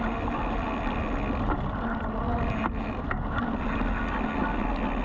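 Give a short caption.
Bicycle rolling fast over a dirt track while towed by two dogs, its tyres making a steady rumble and hiss, with wind noise on the bike-mounted camera's microphone.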